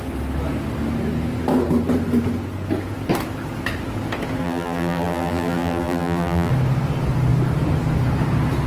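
Plastic engine-oil bottles being handled and uncapped, giving a few sharp clicks and knocks, the loudest about one and a half seconds in. A steady low hum runs underneath.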